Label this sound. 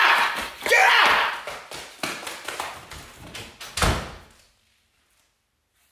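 thump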